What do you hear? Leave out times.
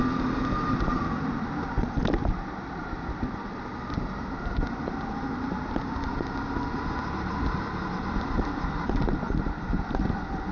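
Rental kart running at racing speed, heard on board.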